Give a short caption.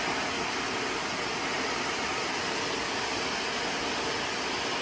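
Automatic car wash tunnel equipment running, chiefly its big electric air-dryer blowers.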